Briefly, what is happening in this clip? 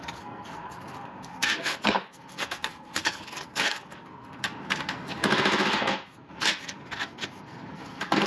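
A strip of sheet steel being hammered and bent into shape on a metal workbench: long spells of rapid metallic clatter and scraping, broken by short pauses.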